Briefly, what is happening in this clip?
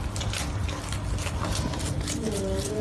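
Hands tearing off and shaping pieces of soft bran bread dough in an earthenware bowl.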